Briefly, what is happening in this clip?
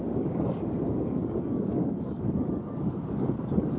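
Steady wind noise on the microphone: a dense rush with no clear pitch and no voices.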